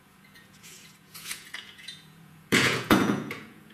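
Hard objects being handled and set down on a workbench: a few light clicks, then a louder clatter of two knocks about three seconds in.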